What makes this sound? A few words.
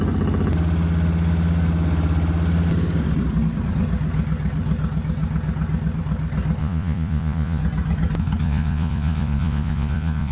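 motorcycle engine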